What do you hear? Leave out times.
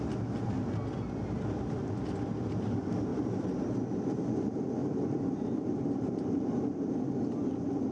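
Bombardier Q400 turboprop airliner rolling out on the runway after touchdown, heard inside the cabin: a steady, loud rumble of its Pratt & Whitney PW150A turboprop engines and the wheels on the runway.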